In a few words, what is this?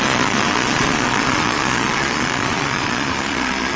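motor scooter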